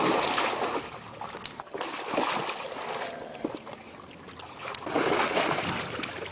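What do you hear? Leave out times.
White tiger splashing and sloshing water in a tub as it paws at a ball, in repeated irregular bursts of splashing.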